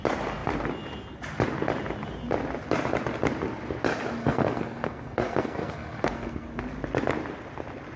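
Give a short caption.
Fireworks going off without a break.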